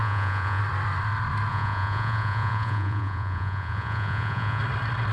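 360 sprint car's V8 engine running hard at speed on a dirt track, heard from inside the cockpit, a steady loud drone.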